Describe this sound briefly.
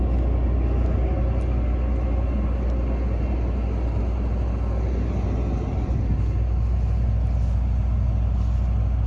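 Combine harvester's engine running steadily, a loud low drone.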